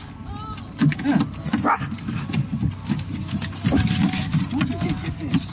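Yorkshire terriers yapping at a small fish on the deck, with a few sharp yaps, the loudest about a half and one and a half seconds in, over lower fussing sounds.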